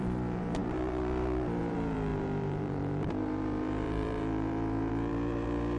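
Yamaha MT-07's parallel-twin engine running through a full Akrapovic exhaust, heard from the rider's seat and distorted by an overloaded microphone. Its pitch falls from about one and a half seconds in, breaks sharply about two and a half seconds in, then climbs slowly again, with another short sharp crack about half a second in.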